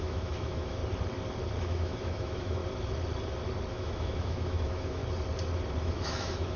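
Steady low room hum with faint steady tones above it. A short hissing scratch comes about six seconds in.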